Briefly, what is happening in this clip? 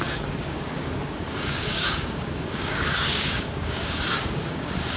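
Sharpie marker being drawn across flip-chart paper in quick successive strokes.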